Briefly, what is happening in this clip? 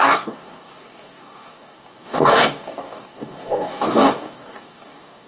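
Irregular short knocks and scrapes.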